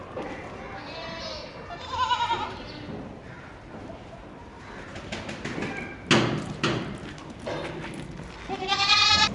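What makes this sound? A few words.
goat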